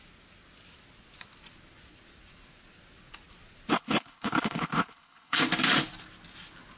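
Plastic Boon Grass drying rack set down onto its plastic base tray: a loud double clatter a little after five seconds in, after a few faint taps from handling the flexible grass blades.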